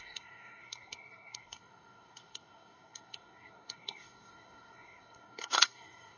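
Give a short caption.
SIRT training pistol's trigger clicking in close pairs, pressed and reset again and again in rapid dry fire.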